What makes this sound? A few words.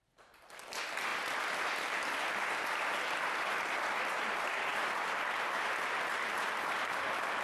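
applause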